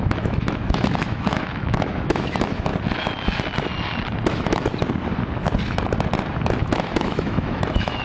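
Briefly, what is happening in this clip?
A dense, continuous barrage of New Year's Eve fireworks and firecrackers: rapid overlapping bangs and crackling, with two short falling whistles from rockets.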